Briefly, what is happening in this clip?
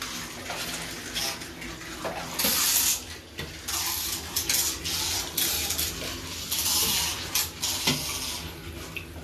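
Water splashing and sloshing in a shallow bathtub as small battery-powered toy boats run through it, in uneven surges.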